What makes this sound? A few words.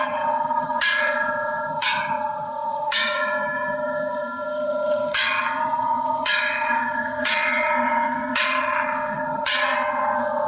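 temple bell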